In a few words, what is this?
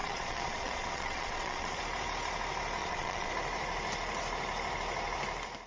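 vehicle engine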